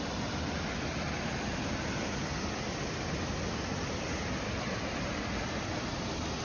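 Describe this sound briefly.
Two short faint squeaks.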